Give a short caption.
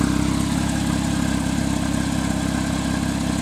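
Porsche Boxster S 3.4-litre flat-six engine and exhaust.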